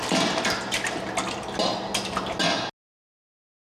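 Raw eggs poured from a glass bowl into a stainless steel mixer bowl holding water: a few separate wet plops and knocks against the metal over a faint splashing. The sound cuts to dead silence about three seconds in.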